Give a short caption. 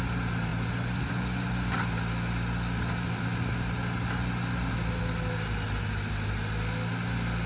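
Crawler excavator's diesel engine running steadily under load as it digs and swings.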